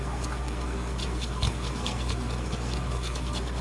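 A scratch-off lottery ticket being scratched: a run of light, irregular scratching strokes, faint over a low steady hum.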